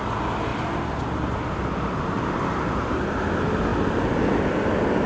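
Steady traffic noise from a busy city road: an even rumble of passing vehicles with no single event standing out.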